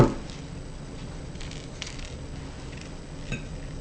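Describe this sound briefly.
Small hands patting and tapping on a plastic high-chair tray among scattered Cheerios, in light scattered taps.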